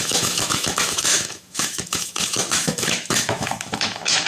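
A deck of tarot cards being shuffled by hand: a quick run of papery card flicks and riffles, with a short pause about one and a half seconds in.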